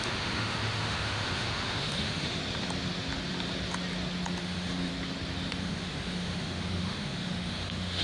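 Steady background hiss with a faint low hum, broken by a few light clicks as the red leads of a solar charge controller are handled and plugged into a battery.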